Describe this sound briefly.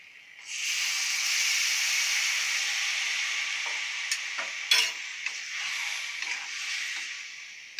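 Raw mango pieces frying with spices in a hot iron kadhai.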